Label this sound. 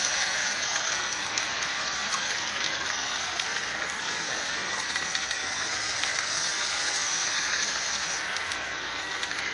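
model train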